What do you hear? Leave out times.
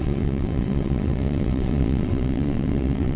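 Container ship's diesel engine and propeller giving a steady low rumble with a constant hum as the ship passes close by under way.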